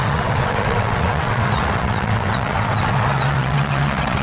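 Small birds chirping in short, quick notes over a steady low rumble of road traffic.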